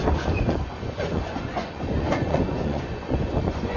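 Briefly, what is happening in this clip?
Train running along the track, with a steady rumble and irregular clacks of the wheels over the rail joints.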